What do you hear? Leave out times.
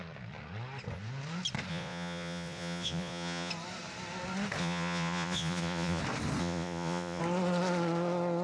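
Rally car engines at high revs on a loose dirt stage, pitch climbing and dropping through gear changes over three separate passes, the first from an Opel Astra rally car.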